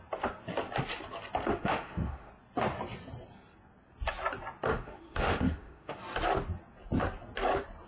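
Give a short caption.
Cardboard trading-card boxes being handled and opened on a wooden table: a quick, irregular run of taps, scrapes and rustles of card and wrapping.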